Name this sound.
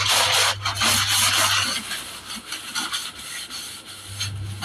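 cloth wiping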